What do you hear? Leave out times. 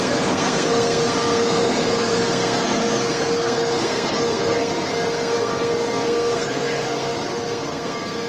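Mechanical whirring and humming of an automated car-parking garage lift.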